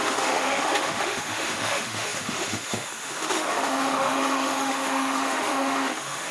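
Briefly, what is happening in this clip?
Hand-held immersion blender running in a stainless steel bowl, puréeing cooked pumpkin into a cake batter. The motor swells and eases in several stretches as it works through the mix.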